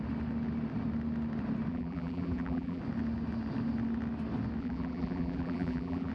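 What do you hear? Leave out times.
Shinkansen bullet train running at speed, heard from inside the passenger cabin.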